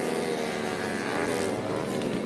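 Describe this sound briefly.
Several tuned four-stroke underbone racing motorcycles of up to 150 cc revving hard. Their engine notes overlap and keep rising and falling as they accelerate, shift and pass.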